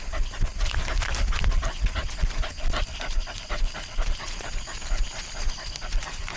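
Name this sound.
dog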